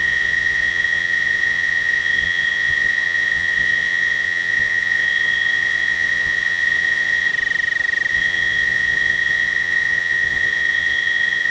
Trail near Interpretive Center, Lost Bridge West State Recreation Area, Andrews, IN, USA - Insects at night, near Interpretive Center, Lost Bridge West State Recreation Area
Sounds heard on an evening hike, Lost Bridge West State Recreation Area, Andrews, IN, USA. Part of an Indiana Arts in the Parks Soundscape workshop sponsored by the Indiana Arts Commission and the Indiana Department of Natural Resources.